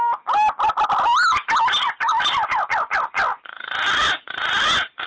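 Green pigeon (punai) calling: a rising whistled note, then a quick run of wavering, warbling notes, ending with three harsh, raspy notes.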